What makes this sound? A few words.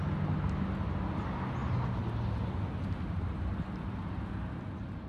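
ballast cleaner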